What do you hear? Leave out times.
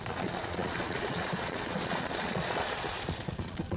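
Hoofbeats of a galloping Oldenburg gelding event horse on turf.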